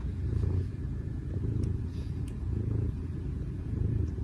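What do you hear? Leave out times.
Ginger-and-white cat purring steadily.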